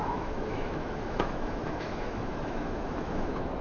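Steady open-air background noise, with a single sharp click about one and a half seconds in.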